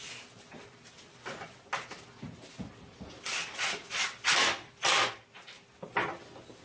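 Cordless drill worked in short bursts on half-inch plywood, mixed with knocks and scrapes as the board and drill are handled. The two loudest bursts come about four and a half and five seconds in. The sound cuts off suddenly near the end.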